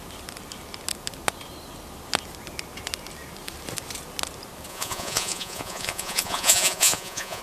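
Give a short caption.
Wood fire crackling.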